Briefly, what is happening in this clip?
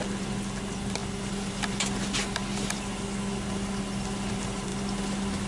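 Game-drive vehicle's engine idling steadily.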